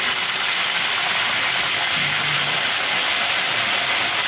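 Fish deep-frying in a pan of hot oil, a steady loud sizzle.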